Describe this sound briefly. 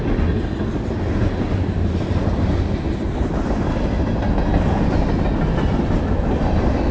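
Freight train cars (covered hoppers, boxcars and centerbeam lumber flatcars) rolling past close by: a steady rumble with repeated clacks from the wheels on the rails.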